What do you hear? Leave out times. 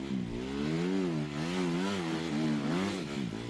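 Enduro dirt bike engine revving up and down over and over as the rider works the throttle. It is pulling hard on a steep, muddy climb, with the rear wheel spinning and flinging mud.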